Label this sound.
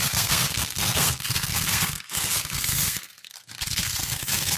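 plastic bag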